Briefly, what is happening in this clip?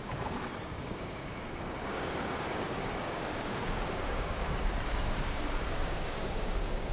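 Small sea waves breaking and washing up a sandy beach.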